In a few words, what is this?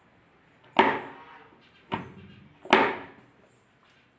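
wooden door panel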